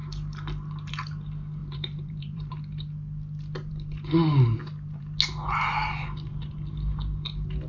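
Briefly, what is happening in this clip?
Raw honeycomb being chewed close to the microphone: small wet smacks and clicks of honey and beeswax comb in the mouth.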